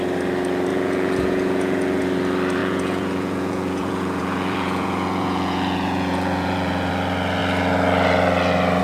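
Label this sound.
light aircraft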